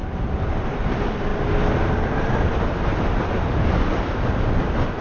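Wind buffeting the microphone and tyre noise on wet asphalt from a Zero FX E electric motorcycle ridden at about 60 km/h and gathering speed. A faint whine, likely the electric motor, shows about two seconds in.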